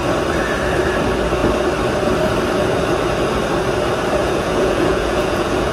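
A steady, even background hum with hiss, without distinct knocks or clicks.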